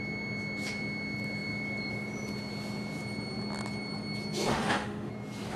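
Interior of an X10 commuter train standing at a platform: a steady electrical hum with a thin high whine that stops about five and a half seconds in, broken by a few short hisses, the loudest just before the whine stops.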